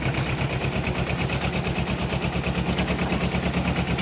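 Yanmar YM2000 compact tractor's two-cylinder diesel running under load as it drags a landscape rake, a steady rapid chugging pulse.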